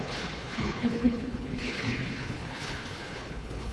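Large hall in a pause between speech: faint voices, a couple of soft thumps and brief rustling over a low room hum.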